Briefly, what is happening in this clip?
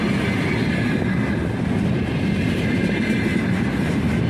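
A 3ES5K 'Ermak' electric locomotive hauls a container freight train up and past at close range.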